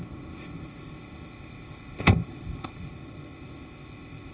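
Steady low hum of room noise, with one sharp click a little past halfway and a fainter click about half a second later.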